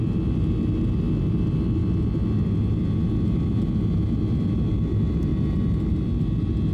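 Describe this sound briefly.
Boeing 737-800's CFM56-7B jet engines at takeoff thrust, heard from the cabin over the wing through the takeoff roll and liftoff. A loud, steady rush with a high, steady whine on top.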